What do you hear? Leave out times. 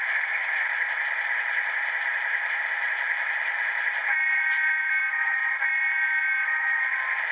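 Sound decoders in two HO-scale EMD MP15 model diesel locomotives, one MRC and one SoundTraxx Tsunami, playing diesel engine sound through small onboard speakers. The sound is tinny and has no low end.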